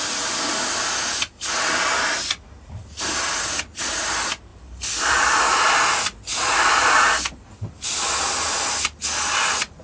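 Spray paint hissing in about eight bursts of half a second to two seconds each, every burst starting and stopping sharply as the spray is triggered on and off.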